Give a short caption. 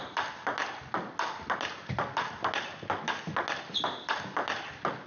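Table tennis forehand rally.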